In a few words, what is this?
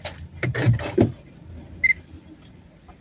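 chirp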